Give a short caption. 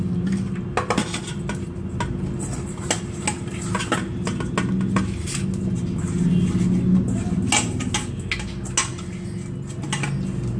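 Fingers mixing peeled prawns with turmeric in a stainless steel bowl, with the bowl giving metallic clinks and knocks as it is handled and tilted.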